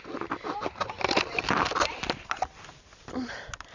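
Fabric rustling close to the microphone, with scattered soft knocks and clicks from handling.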